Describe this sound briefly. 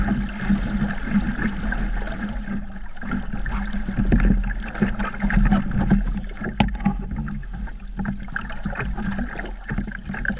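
Water rushing and slapping against the hull of a small Sabot sailing dinghy under way in choppy water: a steady rush with a constant low rumble and many short, irregular slaps.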